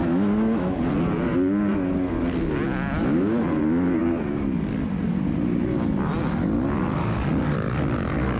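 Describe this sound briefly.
Motocross bike engine at full race pace, heard close up from the bike.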